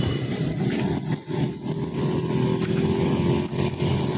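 Road traffic, with a vehicle engine running steadily.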